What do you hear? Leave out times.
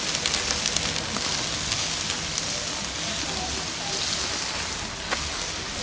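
Salted chuck steak sizzling on a grill over mesquite lump charcoal: a steady crackling hiss.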